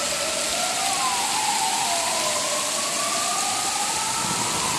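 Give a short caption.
Heavy downpour hissing steadily.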